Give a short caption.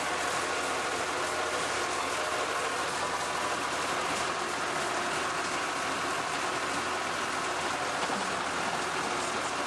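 Small tractor's engine running steadily, heard close from the driver's seat, as the tractor pulls a furrowing plow through the soil, with mechanical rattle from the machine.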